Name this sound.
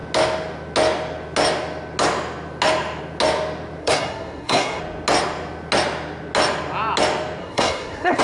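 hammer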